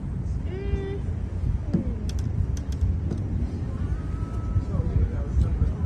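Wind buffeting the microphone in a steady low rumble, with a few sharp clicks about two to three seconds in and brief snatches of a voice.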